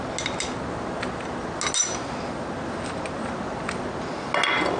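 Small steel parts clinking against the Atlas lathe's change gears as they are handled: a few light taps near the start, a sharp clink with a short ring about two seconds in, and the loudest ringing clink a little after four and a half seconds.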